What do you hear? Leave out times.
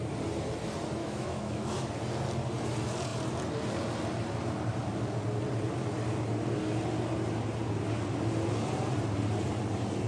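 A pack of dirt-track sport modified race cars running at speed around the oval, their V8 engines making a loud, continuous drone that swells and eases slightly as the cars come past.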